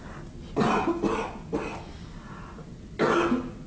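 A person coughing: a run of three coughs about a second in, then one more about three seconds in.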